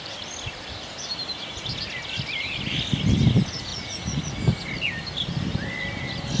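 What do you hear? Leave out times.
Songbirds chirping and singing in short phrases.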